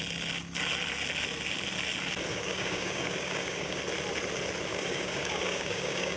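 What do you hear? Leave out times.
A fire engine's pump engine runs steadily under load while water jets hiss from fire hose nozzles.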